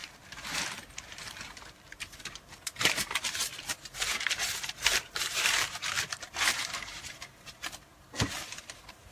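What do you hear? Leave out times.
Handling and rummaging among items on a shelf.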